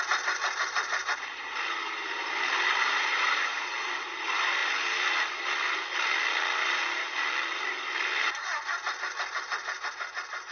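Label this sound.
motor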